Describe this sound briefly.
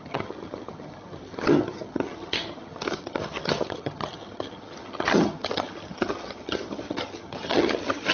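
Cardboard camera box being handled and opened by hand: scattered light clicks, taps and rustles of the box and its flaps on a table.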